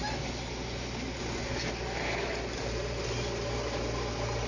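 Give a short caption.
Heavy diesel machinery engine running steadily at a constant speed, with a few brief knocks and clanks over it as a backhoe loader loads mud into a tractor trailer.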